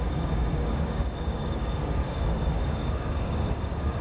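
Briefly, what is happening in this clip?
Packaged outdoor heat pump running: a steady low hum from the compressor and condenser fan.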